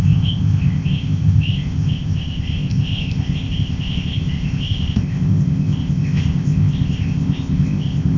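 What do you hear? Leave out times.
Outdoor ambience: a steady low rumble under short, repeated chirps of small birds.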